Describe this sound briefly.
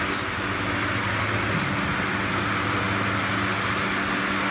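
Steady hum and whir of a running electric fan.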